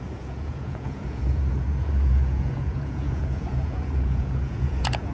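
Low, steady engine hum that swells about a second in, with a short sharp clack about four and a half seconds in.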